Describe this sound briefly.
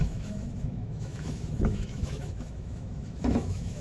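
Non-woven fabric carry bag being handled and laid out on a plastic cutting mat: soft rustling with three short knocks.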